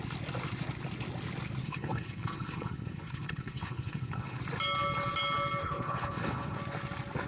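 Ox-drawn ploughing in a flooded paddy field: faint splashes and squelches of hooves and plough in wet mud over a steady low rumble. About four and a half seconds in, a bell rings twice, half a second apart, and fades over about two seconds.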